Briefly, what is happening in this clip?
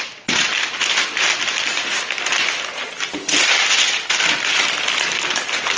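Baking paper crinkling and rustling under a wooden rolling pin and flat hands as pie dough is rolled out between two sheets, in long strokes with brief pauses between them.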